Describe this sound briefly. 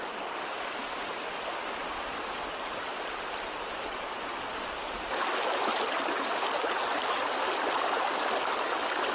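Shallow, rocky stream flowing steadily over stones.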